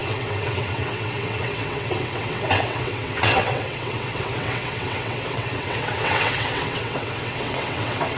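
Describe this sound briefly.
Pots, pans and cutlery being handled while cooking: scattered clanks and clinks.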